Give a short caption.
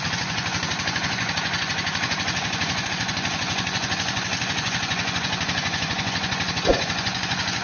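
25 HP diesel engine running steadily with a fast knocking beat, driving a tubewell pump, with water gushing from the outlet pipe.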